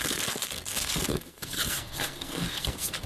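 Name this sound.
plastic wrap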